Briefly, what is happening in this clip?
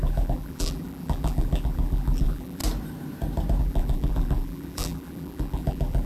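Small rubber stamp tapped rapidly and lightly onto paper, a quick run of soft taps.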